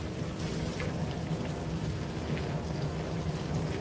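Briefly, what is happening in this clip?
Plantain slices deep-frying in a pan of hot oil.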